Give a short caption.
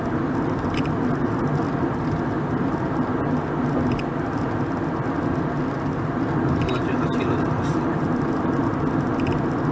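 Road and tyre noise heard inside a Honda Freed Hybrid's cabin as it drives.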